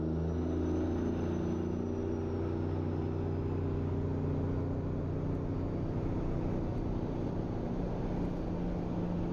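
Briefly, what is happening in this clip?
Truck engine running steadily while driving, heard from inside the cab with road noise underneath.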